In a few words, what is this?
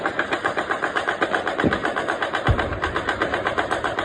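bangs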